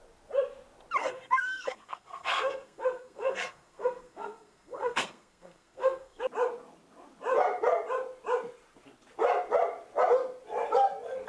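A dog barking faintly and over and over, in a quick string of short barks and yelps, with one drawn-out call near the start that rises and falls in pitch. The barking cuts off abruptly near the end.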